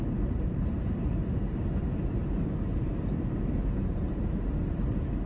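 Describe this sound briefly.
Steady cabin noise inside an Airbus A320-200 in flight.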